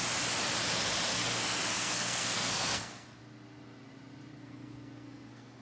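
Pressure washer jet spraying onto a car windshield: a loud, steady hiss of water striking the glass that cuts off suddenly a little over two and a half seconds in, leaving a low steady hum.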